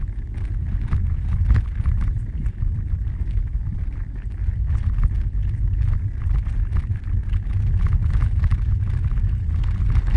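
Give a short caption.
Steady low rumble of wind buffeting the microphone while moving along a gravel trail, with scattered small clicks and crunches from the ground surface.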